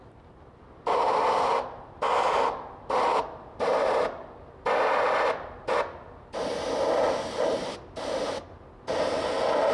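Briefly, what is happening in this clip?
Airbrush spraying black FW ink thinned with rubbing alcohol onto a latex mask, in short irregular hissing bursts as the trigger is worked.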